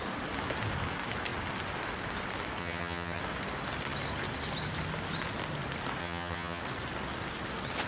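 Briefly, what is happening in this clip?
Steady rain falling on surfaces, an even hiss with a few sharper drop taps.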